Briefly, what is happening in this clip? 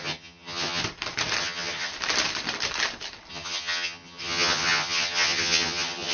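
Plastic bags crinkling and rustling as small zip-lock baggies of diamond-painting drills are pushed into a large clear bag and smoothed flat by hand. The crinkling comes in an uneven run with brief pauses.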